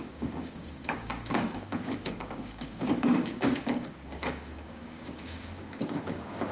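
Irregular small clicks and knocks of hands working plastic clips and parts inside an open pickup door, with one sharper knock about three seconds in.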